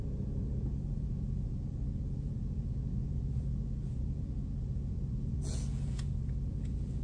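2002 Jeep Liberty's engine idling, a steady low hum heard from inside the cabin.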